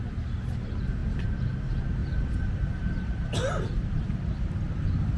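Outdoor city ambience: a steady low rumble, with a short sharp call that bends quickly in pitch about three and a half seconds in.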